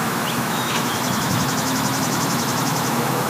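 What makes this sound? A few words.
songbird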